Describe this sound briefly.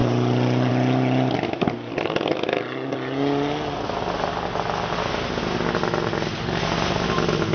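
Mitsubishi Lancer Evo IX rally car's turbocharged four-cylinder engine revving hard on a gravel stage, its pitch climbing and dropping again and again through gear changes, with surges of tyre and gravel noise.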